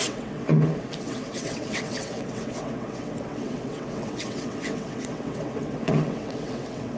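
Hands handling something at a desk close to the microphone: a quick run of clicks at the start, a dull knock about half a second in, scattered light ticks, and a second knock later on.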